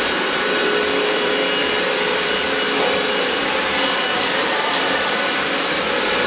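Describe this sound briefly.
Roborock S5 Max robot vacuum running steadily, a continuous motor whir.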